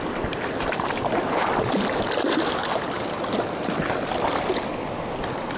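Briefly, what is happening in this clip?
Irregular splashes and knocks in shallow river water over stones as a hooked chinook salmon is brought in and landed, over the steady rush of the river.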